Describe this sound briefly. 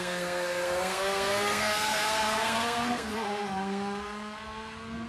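Volkswagen Gol drag car launching and accelerating hard, engine revs climbing.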